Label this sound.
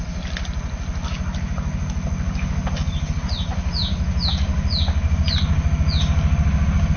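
bird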